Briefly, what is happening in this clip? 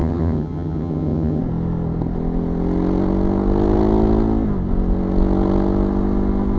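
Ducati Hypermotard 939's 937 cc L-twin engine under way on the road, its revs climbing and dropping several times as the throttle is opened and closed.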